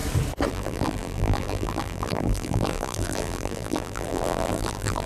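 A person chewing a mouthful of squid from a hot pot, with many small, irregular mouth clicks and crunches.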